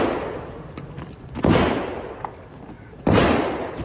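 Pump-action Mossberg 500 shotgun fired three times, about a second and a half apart. Each shot echoes and fades over about a second.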